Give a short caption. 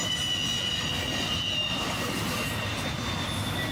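Double-stack intermodal freight train rolling past: a steady rumble of wheels and cars on the rails.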